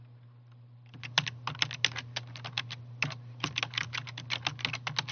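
Typing on a computer keyboard: a quick run of about two dozen keystrokes, starting about a second in, with a short pause partway through.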